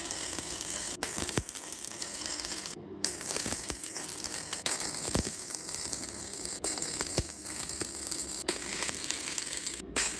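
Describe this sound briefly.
Stick (arc) welding on steel: the electrode crackles and hisses steadily as a bead is laid.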